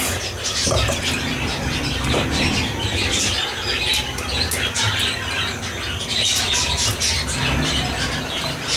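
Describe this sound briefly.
A spatula stirring and scraping the bottom of a nonstick wok of boiling sohan halwa mixture (milk, sugar and sprouted wheat), while the thickening mixture bubbles with many small crackles and pops.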